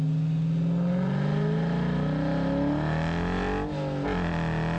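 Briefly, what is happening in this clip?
Dodge Challenger Scat Pack's 392 (6.4-litre) HEMI V8 heard at the exhaust tip through its stock, still-muffled exhaust while driving. The engine note rises and dips several times, holds a steady cruise.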